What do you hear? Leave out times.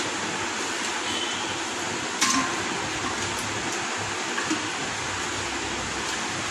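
Stainless steel bowl clinking on the countertop a few times, with short metallic rings.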